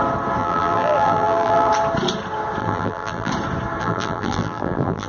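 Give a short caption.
Small gas engine of a large-scale RC buggy being pull-started and not staying running.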